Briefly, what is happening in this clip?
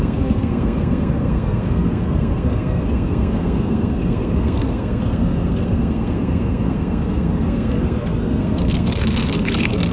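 Steady low rumble of an Airbus A380's passenger cabin in cruise.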